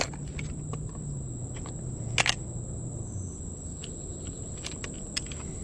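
Sharp plastic clicks and snaps from clear plastic tackle boxes being handled and opened: one loud click just after the start and a double click about two and a half seconds in, with fainter ticks between. A steady high-pitched insect buzz runs underneath.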